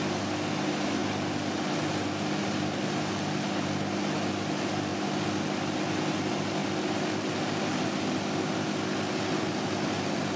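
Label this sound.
aero engine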